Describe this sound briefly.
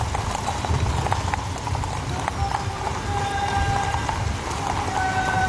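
Horses' hooves clip-clopping, many hoof beats overlapping as a group of horses moves along.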